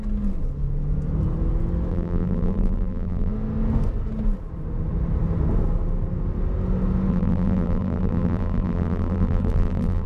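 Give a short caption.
Opel Insignia Grand Sport's 1.6 turbocharged four-cylinder petrol engine, heard from inside the cabin, pulling hard at full throttle.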